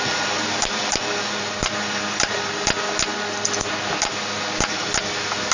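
Pneumatic nail gun firing nails into a wooden box, about a dozen sharp shots at uneven intervals, some in quick pairs.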